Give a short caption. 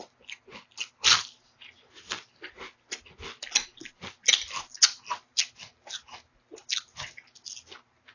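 Close-up crunching and chewing of a crisp sugar cone filled with soft vanilla ice cream.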